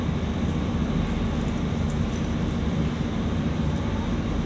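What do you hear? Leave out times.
City bus in service.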